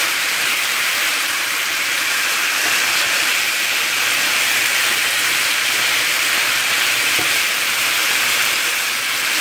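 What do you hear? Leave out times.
White beans, cherry tomatoes and green chili frying in a cast iron pan: a steady sizzle, with a wooden spoon stirring through them.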